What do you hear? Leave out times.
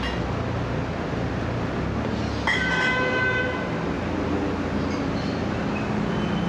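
Street traffic: vehicle engines running in a loud, deep drone that swells and eases.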